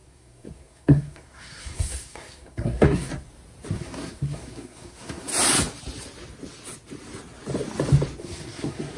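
Scattered knocks and clatter of objects being handled, the sharpest about half a second in and again about two and a half seconds in, with a short hiss a little under five and a half seconds in.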